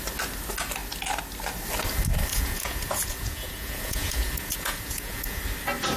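Basset hound chewing and licking after a hand-fed treat: scattered small, sharp clicks, with one low thump about two seconds in.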